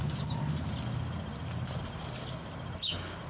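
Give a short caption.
A flock of house sparrows chirping busily at a seed feeder, short high chirps coming in quick clusters throughout, with the flutter of wings as birds land and take off. A low steady rumble sits underneath.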